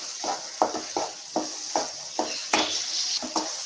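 A spatula stirring and scraping thick banana halwa in a nonstick frying pan in quick strokes, about two or three a second, over a steady sizzle of ghee cooking in the pan.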